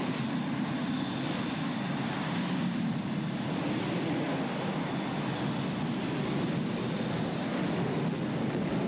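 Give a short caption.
Steady noise of heavy engines running.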